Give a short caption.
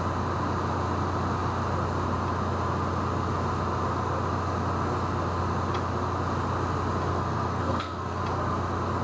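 Steady, loud drone of running engine-room machinery, a constant low hum under an even hiss.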